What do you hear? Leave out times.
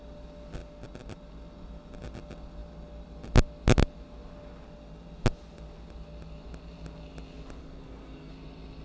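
Steady hum made of several held tones, broken by scattered sharp clicks and knocks. These come in a few clusters.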